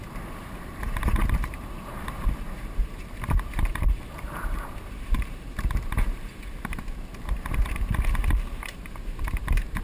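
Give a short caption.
Steel hardtail mountain bike (GT Peace 9'r) riding a dirt singletrack: tyres on dirt and gravel with the bike rattling and thumping over bumps.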